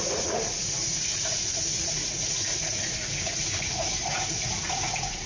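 A steel spatula knocks against a ceramic bowl just after the start and again, more softly, about half a second in, over a steady high hiss.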